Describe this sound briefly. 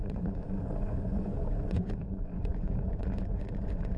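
Steady rush of wind on the microphone mixed with the rolling noise of a bicycle ridden at speed.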